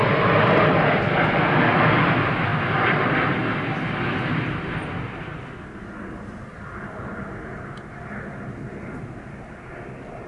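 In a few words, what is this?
jet airliner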